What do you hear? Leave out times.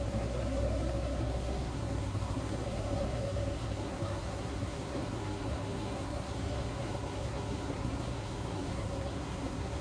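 Front-loading washing machine running a wash cycle: a steady motor hum with the drum turning the water.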